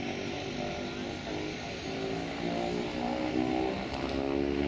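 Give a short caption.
De Havilland Canada DHC-6-100 Twin Otter floatplane's two Pratt & Whitney PT6A turboprops and propellers at takeoff power as it accelerates across the water.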